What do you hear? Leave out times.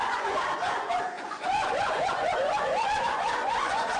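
People laughing hard together in a laughter-yoga exercise.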